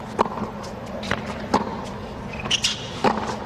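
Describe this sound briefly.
Tennis rally on a hard court.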